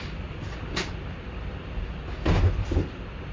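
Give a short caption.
A few short knocks over a steady low hum.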